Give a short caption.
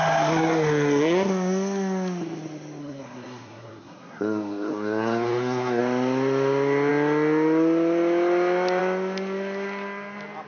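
Ford Puma's four-cylinder engine revving hard in a slalom run.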